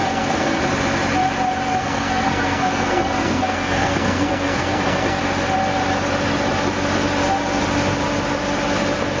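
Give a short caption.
Hunslet narrow-gauge diesel locomotive engine running steadily while hauling the train.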